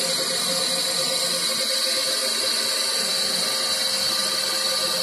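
TIG welding arc burning steadily as filler rod is fed into the puddle: an even hiss with a faint steady tone beneath it.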